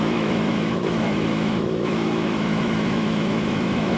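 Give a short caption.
Pressure washer running steadily while its water jet rinses shampoo foam off a pickup truck's steel cargo bed and rack.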